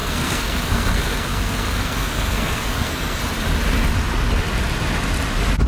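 Inside a taxi's cabin in heavy typhoon rain: a steady low rumble of road noise under the hiss of rain on the car. It cuts off near the end.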